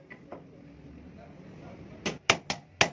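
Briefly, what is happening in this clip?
Sharp metallic clinks and taps from steel clutch plate parts being handled and fitted together.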